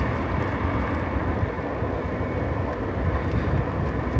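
Steady rush of wind buffeting the microphone, mixed with road noise, while riding an electric bike; an even, unbroken noise with no distinct events.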